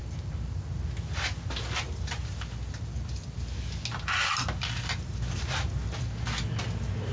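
Hands handling small parts of an angel-eye halo ring and its wires: scattered faint clicks and rubbing, with one louder brief rustle about four seconds in, over a steady low hum.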